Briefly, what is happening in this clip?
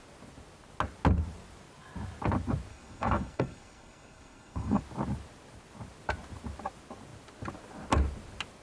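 Diagonal cutting pliers gripping and prying plastic push-in retaining tabs out of a Lexus IS 200t trunk trim panel: a dozen or so sharp plastic clicks and knocks at irregular intervals, with rattling and handling noise between them.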